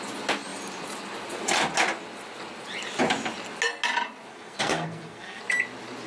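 Microwave oven being loaded and started: the door opens, a ceramic plate clatters onto the turntable and the door shuts with a thump about four and a half seconds in. A short beep follows, then the oven runs with a steady low hum.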